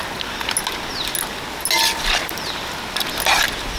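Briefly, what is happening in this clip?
Metal kitchen utensils clinking against cooking vessels: about six sharp, separate clinks, several with a short metallic ring.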